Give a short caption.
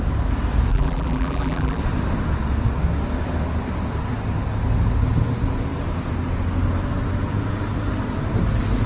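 Steady city traffic noise from cars running along a wide road, a constant low rumble.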